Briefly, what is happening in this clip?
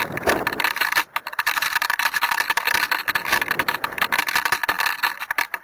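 Model rocket's onboard camera audio.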